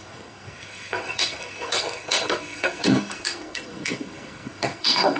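Gas burner's spark igniter clicking repeatedly as the stove is relit: about a dozen sharp, separate clicks at roughly two a second, starting about one and a half seconds in.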